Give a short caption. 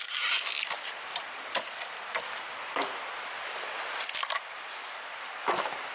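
Firewood being chopped by hand: a series of sharp, irregularly spaced strikes into wood.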